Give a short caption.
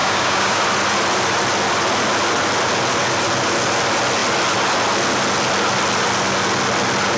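Small helicopter hovering close overhead: loud, steady rotor and turbine noise.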